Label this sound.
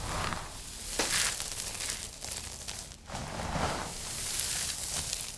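soap crumbs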